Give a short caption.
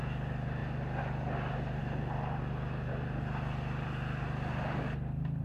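High-pressure washer spray blasting against a semi truck's rear wheels and frame over a steady engine drone.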